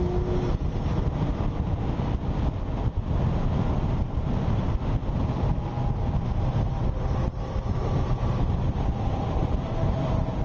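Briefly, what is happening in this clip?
Kawasaki Zephyr's air-cooled inline-four engine running on the road.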